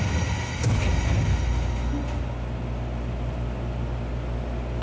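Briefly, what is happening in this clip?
Seibu 2000 series commuter train's air-operated passenger doors closing.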